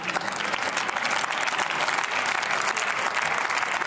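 Applause from members of parliament in a large plenary chamber, breaking out all at once and keeping up at a steady level.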